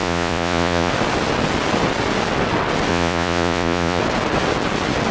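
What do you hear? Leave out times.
Strong wind buffeting the microphone.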